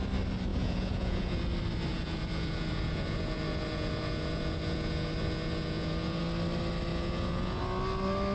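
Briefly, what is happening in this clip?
Sport motorcycle engine under way.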